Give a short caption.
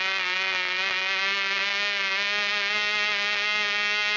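Cox .049 Babe Bee glow engine, a tiny two-stroke, running flat out at about 13,000 rpm on a 6x3 propeller with its muffler wide open: a loud, steady, high-pitched buzz. The pitch wavers briefly early on.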